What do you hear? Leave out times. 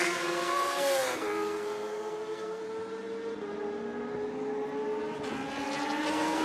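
Racing superbike engines at high revs, several bikes passing in turn and overlapping: each engine climbs in pitch and drops sharply at each upshift, about a dozen times.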